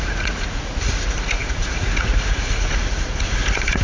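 Footsteps sinking into soft, knee-deep snow, a few irregular steps about a second apart, over a steady low rumble of wind on the microphone.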